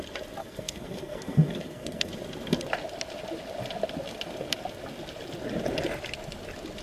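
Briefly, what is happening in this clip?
Underwater ambience picked up by an action camera in a waterproof housing: steady muffled water noise with scattered sharp clicks and crackles and a few short low knocks.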